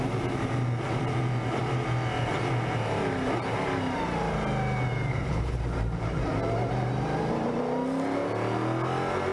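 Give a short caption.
LMP3 prototype's Nissan V8 heard from the cockpit at full throttle, revs held high and edging up through upshifts.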